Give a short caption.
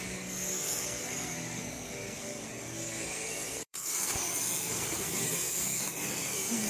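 Small electric motors of RC drift cars whirring, swelling and fading as the cars speed up and slow down around the track, over a steady background hum.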